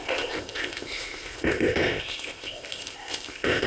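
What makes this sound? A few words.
wooden spatula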